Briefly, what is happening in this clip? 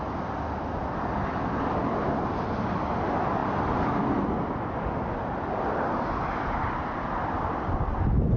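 Road traffic: lorries and cars driving past, their engine and tyre noise swelling and fading as each goes by, over a constant low rumble of wind on the microphone.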